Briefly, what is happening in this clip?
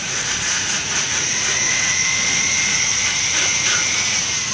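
Small handheld rotary carving tool running at high speed with a high whine, its bit grinding away the cuts under a carved bird head.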